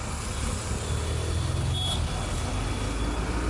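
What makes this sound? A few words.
traffic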